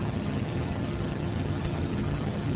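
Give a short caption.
Steady outdoor background rumble and hiss with a faint steady hum.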